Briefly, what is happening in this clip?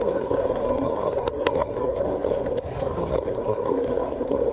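Steady wind and tyre noise from a road bike riding at speed, picked up by a handlebar-mounted GoPro camera in its housing, with a dull, constant hum.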